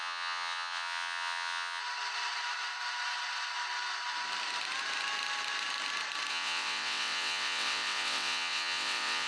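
Sound decoder of an H0 model of the mkb V 19 diesel locomotive, playing its engine sound. The engine note steps up in pitch about half a second in and again about four seconds in, where a rougher running noise joins, and then holds steady.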